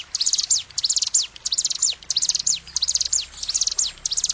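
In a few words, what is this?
prinia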